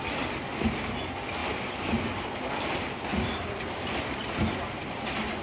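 Mechanical sedge-mat weaving loom running with a steady clatter, a knock coming about every one and a quarter seconds.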